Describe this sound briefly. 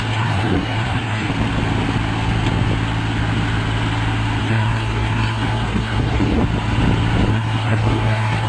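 Engine of a Komatsu rubber-track dump carrier running steadily as the machine drives.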